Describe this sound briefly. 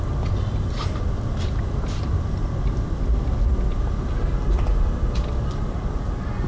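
Outdoor city street ambience: a steady low rumble, likely distant traffic, with scattered short clicks and taps throughout.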